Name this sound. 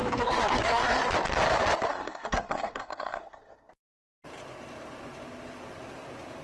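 car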